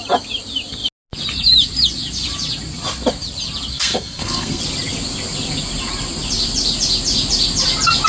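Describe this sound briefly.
Twig broom sweeping a bare dirt yard in repeated brushing strokes, with chickens clucking now and then.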